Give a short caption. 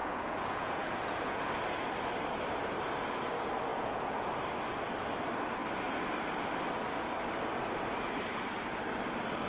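Jet engines of an airliner landing, a steady rumble heard across the airfield.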